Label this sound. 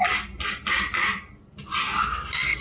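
spoon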